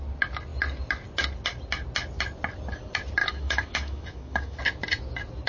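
Metal spoon clinking and scraping inside a small glass jug, working out the sticky maple syrup left in it: an irregular run of sharp clinks, several a second.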